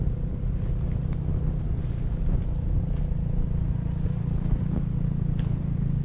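A steady low rumble, with scattered faint clicks of footsteps and brushing through leaf litter and undergrowth.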